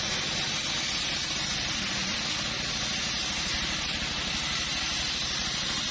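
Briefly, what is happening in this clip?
Stihl MS 381 two-stroke chainsaw idling steadily, with an even, fast low pulsing and a steady high hiss.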